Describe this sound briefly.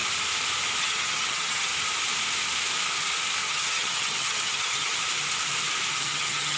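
Natural waterfall pouring over rocks: a steady, even rush of water. A thin steady high tone runs through it.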